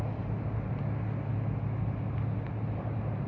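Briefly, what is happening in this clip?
Approaching Norfolk Southern freight train's diesel locomotives with a steady low rumble.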